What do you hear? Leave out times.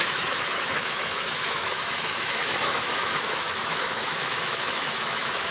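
ZC 100 coconut grating machine running while it grinds coconut meat: a loud, steady, even mechanical noise with no break.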